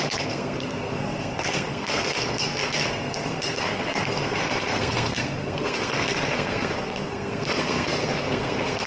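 Plain flour pouring from its bag into a stainless-steel bowl: a soft rustling hiss that comes and goes, with scattered light clicks and crinkles of the bag.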